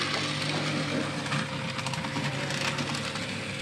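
Dapol N gauge Schools class locomotive test-running on DC after repair: its small electric motor hums steadily while the wheels click over the track. The hum drops away near the end.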